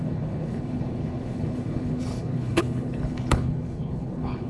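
A steady low hum made of a few held tones, with two sharp clicks near the middle.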